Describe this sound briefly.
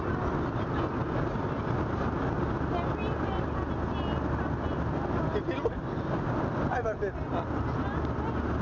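Steady, loud roar of an airliner cabin in flight: engine and airflow noise, even and unbroken.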